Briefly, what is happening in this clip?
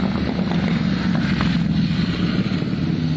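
Motorcycle riding past. Its engine runs loud and steady as it approaches, goes by and pulls away.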